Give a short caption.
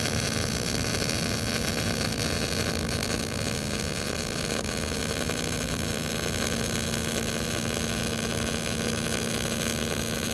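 MIG (wire-feed) welding arc running one continuous bead at the maximum inductance setting (9), at about 20 volts: a steady, bright hiss with a faint low hum underneath.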